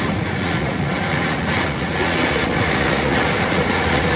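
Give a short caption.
Gas welding torch flame giving a steady rushing hiss as it welds a muffler into a car's exhaust pipe.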